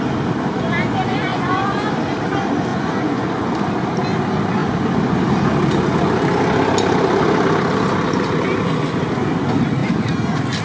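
Indistinct people's voices over a steady background noise of outdoor traffic, with a few short clicks.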